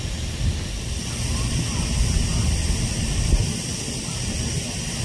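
Lawn water sprinkler spraying with a steady hiss, over a low rumble, with one low thump a little under three and a half seconds in.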